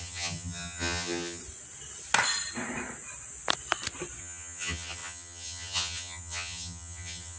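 Soft-bristled broom sweeping a tiled floor: brushing swishes with a handful of sharp clicks and taps scattered through.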